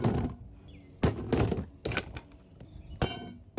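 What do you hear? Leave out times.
A hammer striking a wet metal tabletop beside an AirPods case: about nine sharp metallic clangs, the later ones ringing briefly, before the sound cuts off suddenly.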